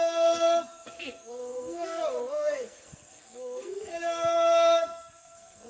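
Korowai chant, sung by voices off-camera: a long held note near the start and again about four seconds in, each followed by a wavering, falling phrase.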